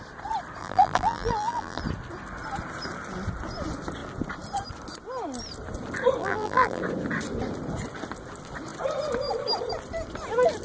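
Dog whining faintly in short rising-and-falling whines, several in a row near the middle and again near the end. There is a sharp click about a second in.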